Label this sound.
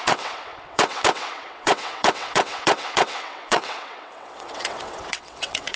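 pistol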